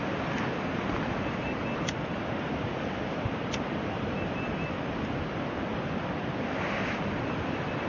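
Steady rushing of a river in flood, a continuous wash of fast-moving water.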